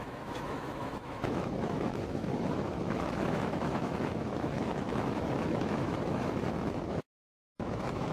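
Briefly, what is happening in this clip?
Strong storm wind buffeting the microphone.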